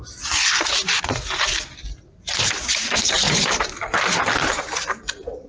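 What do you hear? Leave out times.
Two stretches of rustling, scratchy noise.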